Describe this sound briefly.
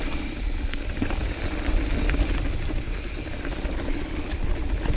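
Hardtail mountain bike rolling fast downhill on a dirt and gravel trail: a steady rush of wind buffeting the microphone over the hum of the tyres, with small rattles and clicks from the bike over the rough surface.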